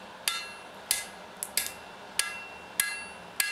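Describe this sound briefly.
A hand hammer strikes a red-hot steel bar on an anvil, and the anvil rings after each blow. This is a fire poker being forged.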